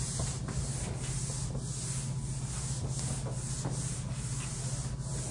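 Cloth wiping a whiteboard clean, a rhythmic rubbing hiss of about three strokes a second, over a steady low hum.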